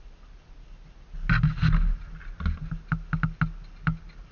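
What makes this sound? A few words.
outboard motor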